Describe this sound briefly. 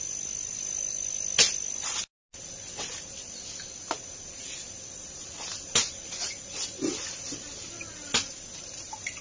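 Scattered clinks and knocks of metal and plastic dishes being handled.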